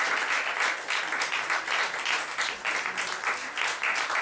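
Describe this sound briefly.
A small audience applauding, with steady clapping of many hands.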